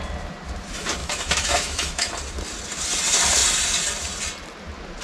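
Hot charcoal poured from a chimney starter into a drum smoker's charcoal basket: small pieces clinking and clattering, then a louder rushing patter about three seconds in as the bulk of the coals slides out.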